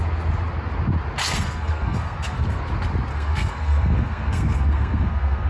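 Handling and wind noise from a phone carried on a walk: a steady low rumble with irregular soft thumps and rustles, and one brief sharp rustle about a second in.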